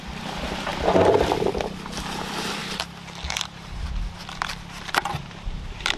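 Kitchen knife cutting into a head of cabbage on a wooden board: a crunchy slicing through the leaves, then a few sharp clicks from the blade, over a low steady hum.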